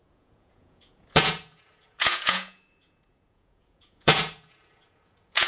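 Stock 7.5-joule Umarex HDX 68 CO2 gun being fired over a chronograph: six sharp pops, singly and in close pairs, some followed by a short low ring.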